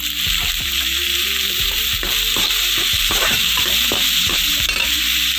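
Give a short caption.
Chickpeas sizzling as they fry in a steel kadhai, with a steel spatula scraping and clicking against the pan as they are stirred.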